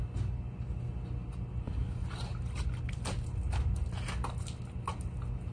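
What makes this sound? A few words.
cloth wiping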